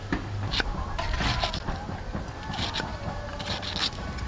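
Knife slicing thin rounds off a raw banana stem on a wooden chopping block: a series of crisp, uneven cuts about once a second.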